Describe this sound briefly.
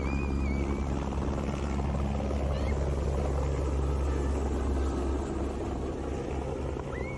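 Single-engine light helicopter taking off.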